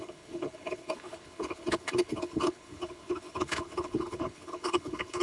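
A hand tap in a small tap handle being turned into a hole in a red plastic bracket, cutting thread: a faint, irregular run of small clicks and ticks.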